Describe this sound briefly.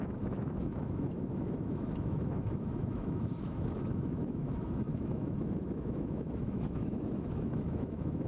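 Wind rushing over the microphone of a handlebar-mounted GoPro Hero 2 on a moving bicycle: a loud, steady rumble of wind noise, with a few brief hissier swells.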